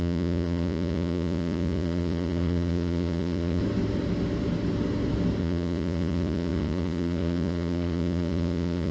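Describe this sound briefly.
Steady engine drone and air rush of a Boeing 767-300ER, heard from inside the passenger cabin while it is on the ground before takeoff, with several even hum tones over the rumble.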